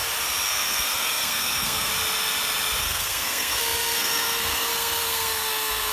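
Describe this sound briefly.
Angle grinder with a wire cup brush running steadily as it scrubs old grime from a railway wagon's frame.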